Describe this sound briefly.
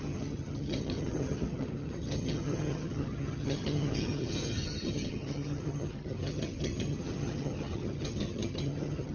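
Double-stack intermodal container train rolling past at close range: a steady deep rumble of wheels and cars with repeated clickety-clack as wheels cross rail joints.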